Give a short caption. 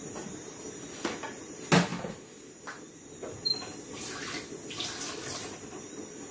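Off-camera kitchen handling sounds: several knocks and clatters.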